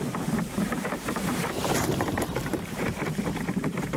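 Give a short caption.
Water splashing and rushing around a paddled tandem kayak running through shallow riffles, a steady dense rush with quick small splashes.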